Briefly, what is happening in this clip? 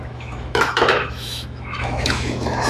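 Eating sounds: tongs and a metal spoon clinking against a steel pot and a small bowl in many sharp clicks.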